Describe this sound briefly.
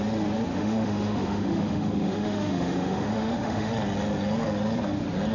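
Off-road 4x4 truck's engine labouring under load as it wades through a deep water pit, its pitch rising and falling again and again with the throttle.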